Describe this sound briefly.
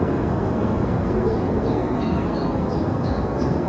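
Steady outdoor hush of wind moving through the trees around a lake.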